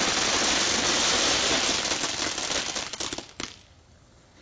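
Ground fountain firework spraying sparks with a loud, dense crackling hiss. It ends with a sharp pop about three and a half seconds in and then dies away.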